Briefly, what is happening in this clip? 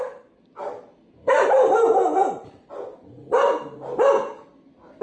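Australian shepherd giving alert barks.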